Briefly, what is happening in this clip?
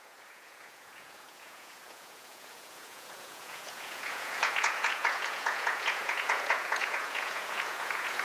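Audience applause.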